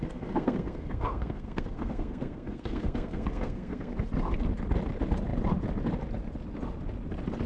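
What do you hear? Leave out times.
Canyon Strive enduro mountain bike descending a rough downhill trail: continuous rattling of the bike and tyres over rocky ground, with frequent sharp knocks from impacts.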